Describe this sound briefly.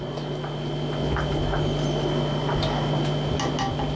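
A metal ladle and spoon clinking and scraping in a ceramic pot of liquid curry, with many short sharp clicks scattered throughout, over a steady hiss and low hum.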